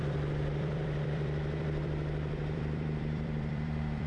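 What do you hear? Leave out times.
Heavy truck's engine running loud and steady up close, its note stepping to new pitches several times.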